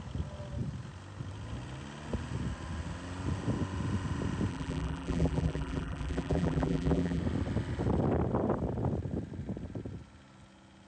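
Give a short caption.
Linde H35 diesel forklift engine revving with rising and falling pitch while the mast hydraulics lift the forks.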